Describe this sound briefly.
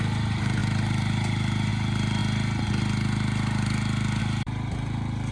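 Small engine of a Yamabiko tracked forestry carrier running steadily while it hauls logs, its note shifting slightly a couple of times.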